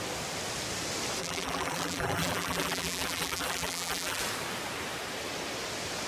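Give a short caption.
Sea surf.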